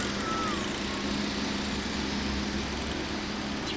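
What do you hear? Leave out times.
An engine running steadily in the background, a low even drone.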